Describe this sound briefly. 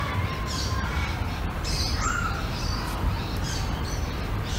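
Outdoor ambience: a steady low rumble under scattered short bird chirps and calls.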